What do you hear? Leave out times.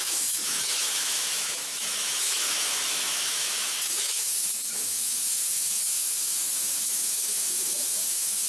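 High-pressure spray gun of a Cosmostar PF70 plural component airless sprayer hissing steadily as it atomizes coating.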